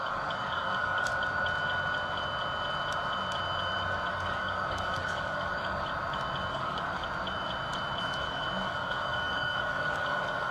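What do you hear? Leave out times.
Model grade-crossing bell ringing in a fast, even ding, over the steady running noise of HO-scale coal hopper cars rolling along the track, with a few short clicks.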